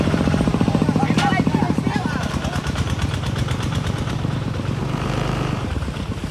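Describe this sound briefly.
The small single-cylinder diesel engine of a Cambodian two-wheel tractor ('iron buffalo') running steadily as it pulls a loaded trailer, with a fast, even firing beat, and people talking over it.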